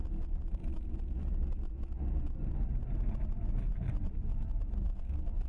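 Steady low rumble of a car's engine and tyres on the move, heard from inside the cabin.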